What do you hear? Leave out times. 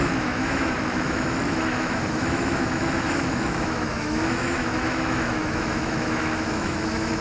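ZMR-250 racing quadcopter's brushless motors and propellers buzzing steadily at cruise, as heard from its onboard camera, with a rush of air. The pitch wavers a little and dips briefly a few times as the throttle is eased.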